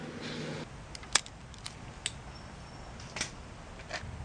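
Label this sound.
crimping tool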